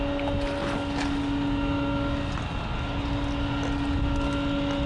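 A vehicle idling nearby: a steady engine hum with a constant whine, and a few faint clicks.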